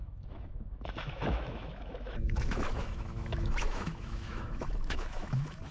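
Water splashing and sloshing alongside a fishing kayak, with repeated sharp splashes and knocks as a hooked tuna is gaffed at the side.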